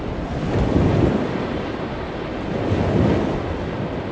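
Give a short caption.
Ocean surf.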